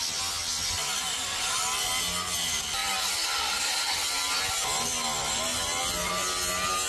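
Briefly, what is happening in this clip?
Electric angle grinder grinding a steel knife blade, its whine rising and falling over and over as the disc is pressed into the metal.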